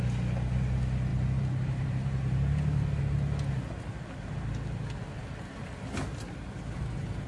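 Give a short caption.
A vehicle engine droning low, heard from inside the cabin on a dirt trail.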